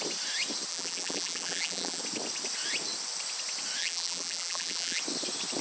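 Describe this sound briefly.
Cicadas singing in the trees.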